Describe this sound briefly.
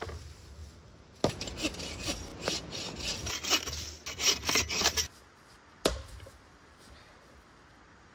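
Dry dead branches being broken up and worked for firewood.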